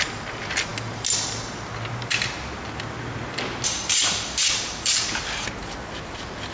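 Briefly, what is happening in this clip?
Irregular sharp metallic clicks and clinks, a few at a time, from a hand tool and small steel parts as the Torx screws and camshaft bearing caps come off a VW/Audi 1.8L turbo cylinder head.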